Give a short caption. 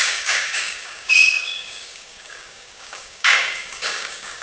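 Table tennis ball bouncing in an echoing hall between rallies.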